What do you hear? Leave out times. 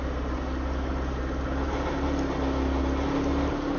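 Motorboat engine running steadily under way, a constant low drone heard from inside the boat's wooden wheelhouse.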